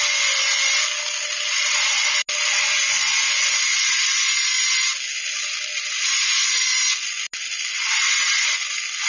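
High-speed air-turbine dental handpiece running with a steady high-pitched whine and hiss as its bur cuts depth orientation grooves into a typodont premolar. It grows quieter for a stretch in the middle and cuts off abruptly twice, about five seconds apart.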